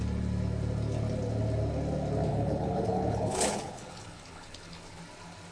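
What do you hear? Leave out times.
Water running from a shower tap.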